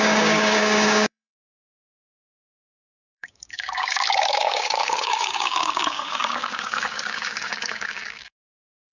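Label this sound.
blender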